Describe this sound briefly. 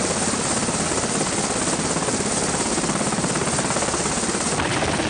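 MH-60 Seahawk helicopter's turbines and main rotor running at takeoff power, a loud steady din.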